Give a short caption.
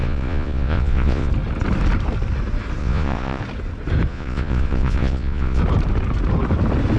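YT Jeffsy 27.5 enduro mountain bike descending a rough trail: tyres rumbling over the ground, with constant chain and frame rattle and frequent sharp knocks from bumps.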